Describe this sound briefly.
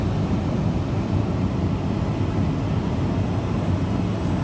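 Floatplane's engine and propeller droning steadily, heard from inside the cabin in flight.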